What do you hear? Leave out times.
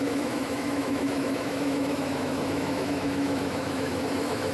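Electric counter-rotating-brush carpet scrubbing machine running steadily, its twin brushes scrubbing the carpet pile.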